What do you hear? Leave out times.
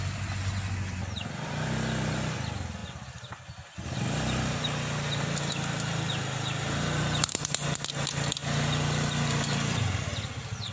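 A motorbike engine running at low speed while its tyres roll over and crush old circuit boards and a power supply unit, with cracks and snaps of breaking boards and plastic now and then.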